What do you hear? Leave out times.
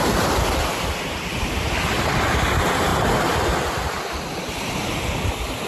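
Sea waves washing in on the shore.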